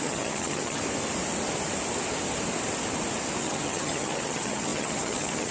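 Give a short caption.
Shallow mountain river rushing steadily over boulders and small cascades.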